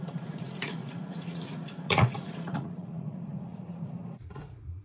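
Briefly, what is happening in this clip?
Kitchen tap running into a sink while a bamboo cutting board is rinsed under it, with repeated sharp knocks and clatter of the board and dishes against the sink.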